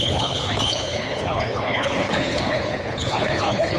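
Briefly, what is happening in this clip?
Basketball game sounds in a gym: the ball bouncing on the hardwood floor amid players' and spectators' voices, all echoing in the large hall.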